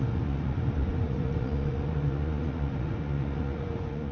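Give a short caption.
Cabin noise inside an Airbus A220-100 taxiing, its Pratt & Whitney PW1500G geared turbofans running at low taxi power.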